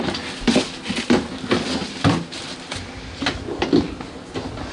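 Irregular knocks and rattles of a black metal wire pull-out trash can rack and the plastic trash can on it as the rack is handled and slid on its drawer slides.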